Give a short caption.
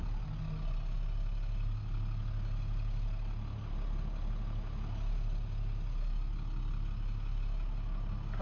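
Roll-off truck engine running steadily, heard from inside the cab as an even low hum.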